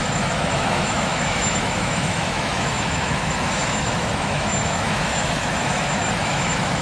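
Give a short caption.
Marine One, a Sikorsky VH-3D Sea King helicopter, with its turbine engines running on the ground: a steady rushing noise under a constant high-pitched whine.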